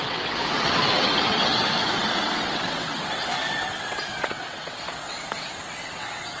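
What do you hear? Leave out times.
Street sound.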